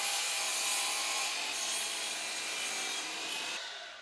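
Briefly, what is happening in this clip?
Sliding compound miter saw: after a click.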